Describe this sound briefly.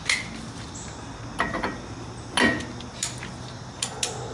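Scattered light metal clicks and taps of a socket on a front wheel spindle nut, as the nut is backed off and reset by hand after torquing.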